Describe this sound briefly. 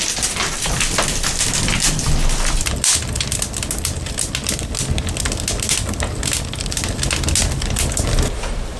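Kindling catching in a wood stove, crackling and popping with irregular sharp snaps.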